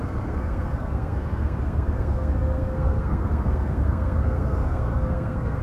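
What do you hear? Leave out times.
Distant thunder rolling after a lightning flash.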